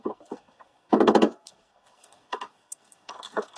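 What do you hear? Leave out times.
A handheld power tool run in short bursts.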